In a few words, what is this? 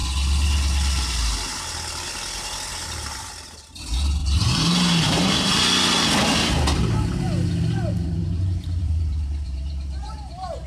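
pickup truck engine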